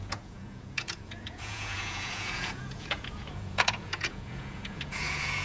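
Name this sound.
electric motor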